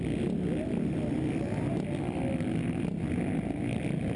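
Motocross bike engine running hard under the rider, its pitch rising and falling as it is revved, buried in a heavy wind rumble on the helmet-mounted microphone.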